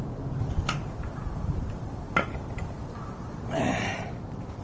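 A man's heavy breath out about four seconds in, winded from a long run of push-ups and squats, over a low steady background rumble; two faint clicks come earlier.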